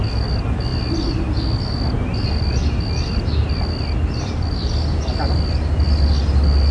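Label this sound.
cricket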